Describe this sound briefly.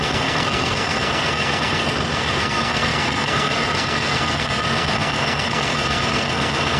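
Portable electric air compressor cutting in suddenly and running steadily, its pump building tank pressure.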